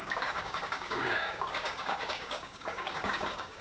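Sugar water sloshing unevenly inside a 2-litre plastic bottle shaken by hand to dissolve the sugar.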